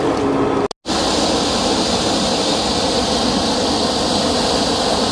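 Steady rushing noise of riding a bicycle: wind and rolling tyre noise, cut off by a short silent gap about half a second in.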